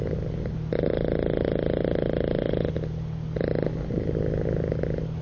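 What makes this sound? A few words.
cat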